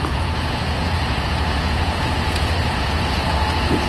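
Steady outdoor background rumble and hiss with no distinct events.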